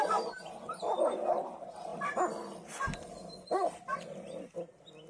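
Dogs crying out in distress, a series of loud yelps and whines that bend in pitch, from two dogs stuck together in a mating tie.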